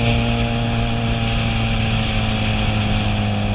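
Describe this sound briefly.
Motorcycle engine heard from the rider's helmet, with wind rush. It cruises steadily.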